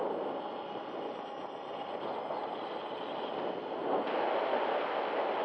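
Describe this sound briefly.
Onboard sound of a twin-motor foamboard RC plane in flight.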